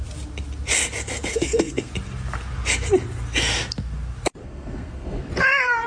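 An orange tabby cat meowing once near the end, a single cry that falls in pitch. Before it come a low rumble and a few breathy, hiss-like noise bursts.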